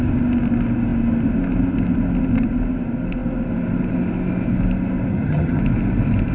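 Vauxhall Astra VXR's turbocharged four-cylinder engine running steadily under load, heard from inside the cabin over tyre and road noise. A few faint ticks sound through it.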